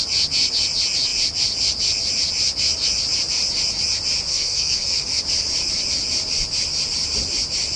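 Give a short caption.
Dense chorus of insects shrilling steadily.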